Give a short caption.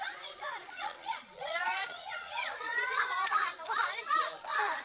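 Excited children shouting and chattering over one another, high voices overlapping throughout, with some adult talk mixed in.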